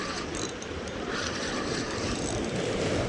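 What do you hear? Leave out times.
Surf surging and breaking on shoreline rocks.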